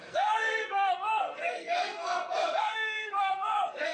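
A crowd of men loudly shouting political slogans, in short, arching shouted calls one after another.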